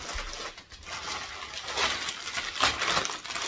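Clear plastic packaging crinkling and rustling in irregular crackles as a wrapped stroller part is lifted and handled.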